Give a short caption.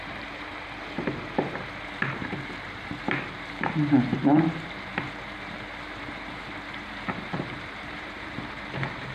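Onions, peppers and tomato frying in oil with spices: a steady sizzle.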